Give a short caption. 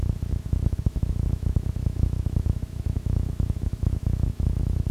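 Blank-tape noise with no program sound: a dense, low crackle and hiss over a steady hum, unchanging throughout.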